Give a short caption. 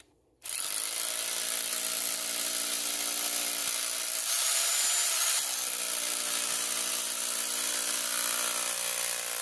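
Glority electric hammer drill with a chisel bit hammering into a concrete fence post base, splitting the concrete.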